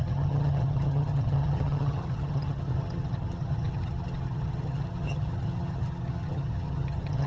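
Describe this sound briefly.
Piston engine and propeller of a light single-engine airplane running at taxi power, heard from inside the cabin.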